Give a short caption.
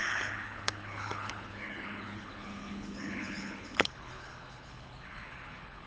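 Crows cawing.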